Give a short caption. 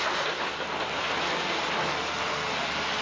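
An excavator is tearing apart a wood-frame house.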